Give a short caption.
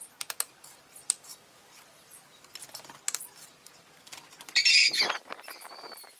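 Bricklaying with a steel trowel: scattered sharp taps and clicks as red bricks are set and knocked into wet mortar.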